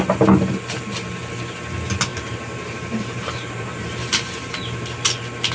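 Black plastic packaging crinkling and rustling as it is cut and picked open with a knife tip, with scattered small clicks. Two louder knocks come right at the start.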